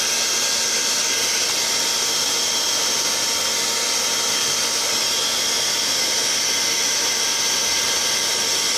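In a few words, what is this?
hairdryer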